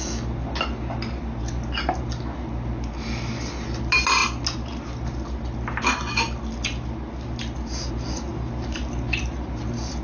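Chopsticks clicking and scraping against takeaway food containers and dishes while eating fried chicken, in scattered short clicks with louder clatters about four and six seconds in.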